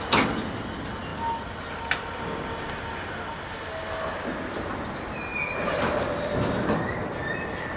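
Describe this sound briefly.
A slow freight train of railway tank wagons rolling along the track.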